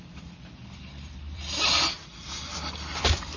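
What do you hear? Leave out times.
A man chewing and crunching rotisserie chicken close to the microphone, with scattered small wet clicks and crunches.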